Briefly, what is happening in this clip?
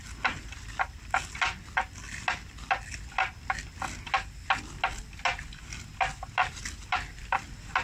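Water buffalo grazing, tearing off mouthfuls of grass.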